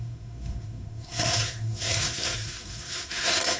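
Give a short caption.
Wrapping paper rustling softly as a gift is unwrapped.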